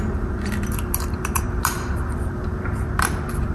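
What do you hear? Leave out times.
Irregular light metallic clicks and scrapes of steel feeler gauge blades being handled and slid into the gap inside a K-series transmission case, checking differential shim clearance.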